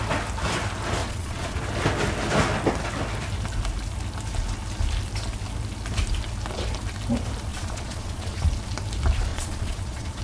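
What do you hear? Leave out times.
Slices of grilling cheese sizzling on a hot griddle: a steady hiss broken by scattered sharp pops and crackles.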